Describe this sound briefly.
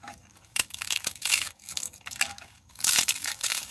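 Crisp fried fuchka (pani puri) shells crushed by hand into mashed potato on a steel plate, crunching and crackling in irregular bouts as the shells break up for churmur.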